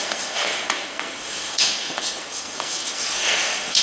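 Chalk writing faintly on a chalkboard: light scratching strokes with a few sharp taps of the chalk, the loudest about two seconds in.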